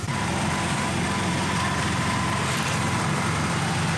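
Steady engine and road noise heard from inside the cab of a moving vehicle, a low even drone.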